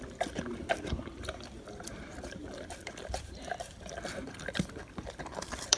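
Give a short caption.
A St Bernard eating raw minced meat from a steel bowl: soft wet chewing and smacking, with scattered irregular clicks.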